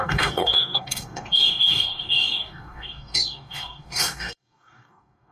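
Metal clinks and taps from a scooter gearbox: a steel bar knocking against the gears and shaft, with several sharp clinks in the first second, then lighter clattering as the loose gear parts are handled. The sound cuts out suddenly about four and a half seconds in.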